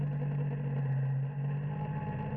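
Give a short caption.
New Holland TC30 compact tractor's three-cylinder diesel engine running steadily under load, driving the PTO of a manure spreader that is flinging chicken manure.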